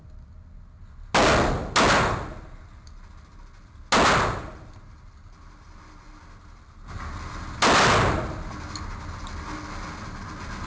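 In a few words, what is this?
pistol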